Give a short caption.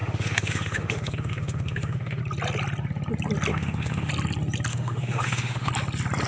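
Shallow seawater trickling and sloshing as someone wades ankle-deep over a sandy tidal flat, with many small crackles and splashes running throughout.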